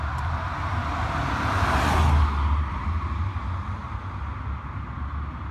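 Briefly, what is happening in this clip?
A car driving past in a road tunnel.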